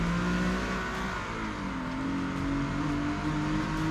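Nissan V36 Skyline sedan's V6 engine and exhaust under acceleration over steady tyre and road noise. The engine note drops in pitch about halfway through as the revs fall, then climbs steadily again.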